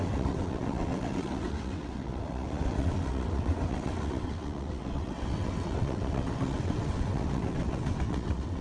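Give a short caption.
Steel wheels of loaded freight-train flatcars rolling past close by: a steady rumble on the rails with clickety-clack as the wheel sets cross rail joints.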